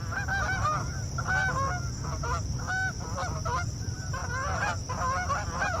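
A flock of Canada geese honking, many calls overlapping in a continuous chorus.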